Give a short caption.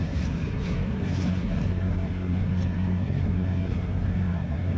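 Diesel passenger train running, heard from inside the carriage.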